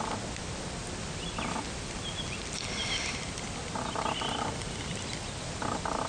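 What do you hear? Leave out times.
Frogs calling.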